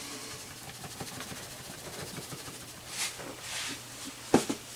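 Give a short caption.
Kitchen handling sounds of pies being made on a floured countertop: scattered knocks and taps of a plastic pie press and rolling pin against the counter, with rustling between them.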